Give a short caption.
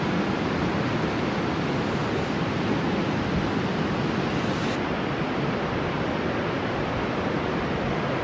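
Water of a stream rushing steadily, an even hiss with no let-up.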